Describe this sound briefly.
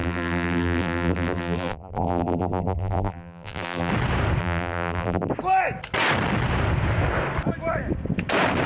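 A 2S7 Malka self-propelled gun firing its 203 mm cannon.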